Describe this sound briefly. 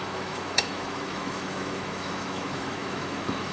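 Eating with the fingers: rice and prawn curry being mixed on plates and chewed, with a few sharp clicks, over a steady hiss and low hum.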